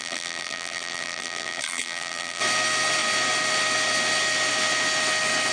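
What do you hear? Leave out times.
Old belt-driven table saw running steadily with a constant whine, its blade cutting through wooden boards a few times.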